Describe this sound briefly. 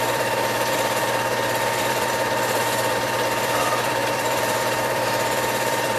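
Film projector running: a steady mechanical clatter from the film mechanism over a constant hum and a steady high tone.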